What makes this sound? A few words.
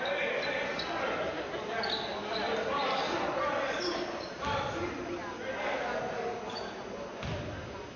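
basketball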